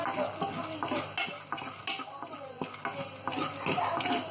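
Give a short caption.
Wooden spatula stirring pine nuts around a nonstick pan, scraping and knocking against it in irregular light clicks.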